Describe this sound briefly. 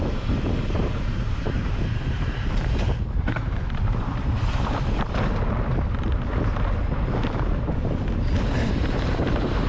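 Wind buffeting the microphone of a camera on a mountain bike ridden fast over dirt singletrack, with the rattle of the bike over the trail and scattered sharp clicks and knocks.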